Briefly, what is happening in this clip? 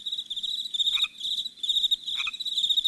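Crickets chirping in a steady, pulsing high chorus.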